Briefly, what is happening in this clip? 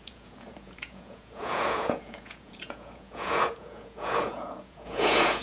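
Close-miked chewing and biting of soft skewered Korean fish cake (eomuk), with wet mouth sounds.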